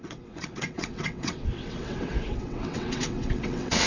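A run of light, irregular clicks and taps, bunched near the start and again about three seconds in, with a few soft low thumps under them.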